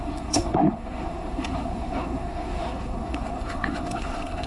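Two quick knocks of kitchen utensils a little under a second in, the second the louder, then a low steady hum with a few faint light taps while a metal measuring cup of applesauce is held over a glass bowl of eggs.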